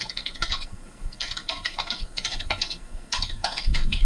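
Typing on a computer keyboard: keystrokes in quick runs with short pauses between the words.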